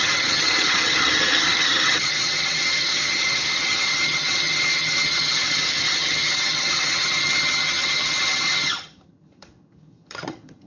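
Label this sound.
food processor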